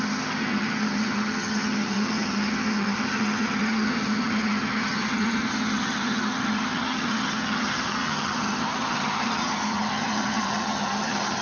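Limited Super Stock pulling tractor's diesel engine running flat out at a steady, high pitch under the load of the pulling sled, then falling away sharply near the end as the pull finishes.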